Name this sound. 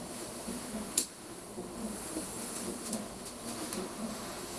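room noise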